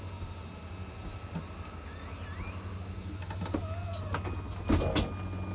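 Hydraulic slide-out pump unit running with a steady low hum as the RV's slide-outs extend, with a few knocks near the end.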